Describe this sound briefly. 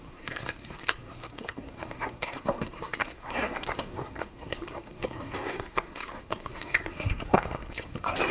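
Close-miked biting and chewing of pan-fried dumplings in chili oil, with a steady run of small clicks and wet mouth sounds.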